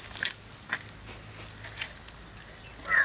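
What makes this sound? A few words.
insects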